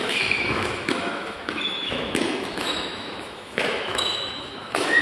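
Kick-shuttlecock rally: the shuttlecock is kicked back and forth with a sharp knock every half second to a second. Short high shoe squeaks on the sports-hall floor run through it, and the big hall makes everything echo.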